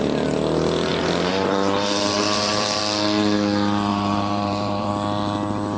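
Radio-controlled model airplane's piston engine and propeller running. About a second in, the pitch rises as the throttle opens, then holds a steady high note.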